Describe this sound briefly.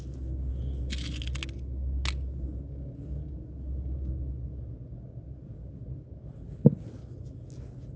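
Close handling noise from hands working gear right by the microphone: three dull thumps.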